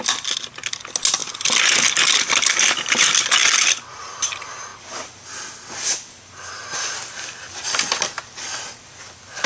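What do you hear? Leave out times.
Plastic TOMY toy train wagons and vans being shunted by hand along plastic track, rattling and clicking as they roll and couple together, in irregular bursts of clatter with sharp clicks between.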